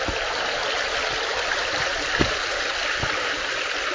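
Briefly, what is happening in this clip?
Creek water rushing steadily, growing gradually louder, with scattered short knocks that fit footsteps on the track.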